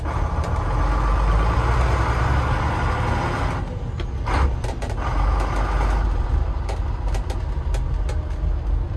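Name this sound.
truck engine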